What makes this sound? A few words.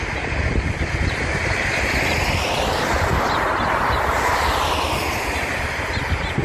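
wind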